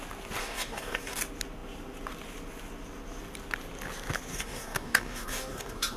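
Mercedes-Benz Citaro G articulated city bus standing with its engine idling, a steady low hum, with scattered sharp clicks throughout.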